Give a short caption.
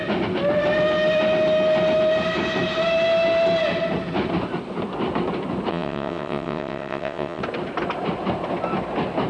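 Narrow-gauge steam locomotive's whistle blowing long steady blasts on one note.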